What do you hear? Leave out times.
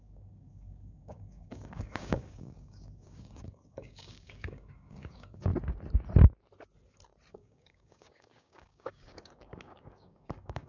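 Close-up mouth sounds of chewing a chocolate-glazed doughnut: faint soft chewing and small wet clicks.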